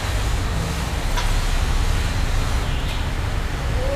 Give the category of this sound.
Soundscapes > Urban